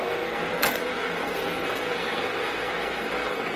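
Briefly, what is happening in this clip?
A small electric case-prep machine runs steadily.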